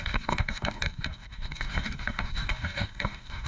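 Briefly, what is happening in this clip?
Riding noise of a Scott Genius 740 full-suspension mountain bike on a rough dirt trail: constant irregular rattling and clacking from the bike over bumps and roots, over a low rumble of tyres and wind.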